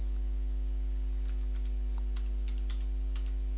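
Computer keyboard keystrokes typing a short word: a quick run of about a dozen light clicks starting about a second in, over a steady low hum.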